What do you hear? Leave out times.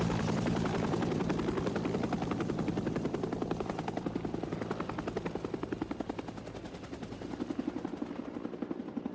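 Helicopter flying close by.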